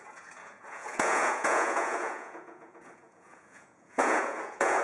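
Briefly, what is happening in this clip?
Parts of a broken Sony CD player's metal casing being smashed on a concrete floor.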